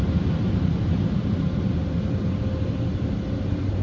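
Washworld Razor car wash's overhead blower dryers running, heard from inside the car as a loud, steady low rush with a faint steady hum over it.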